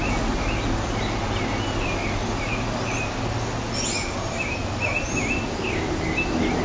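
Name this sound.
bird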